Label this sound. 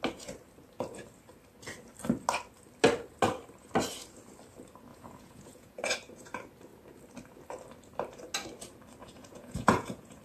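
spatula and pot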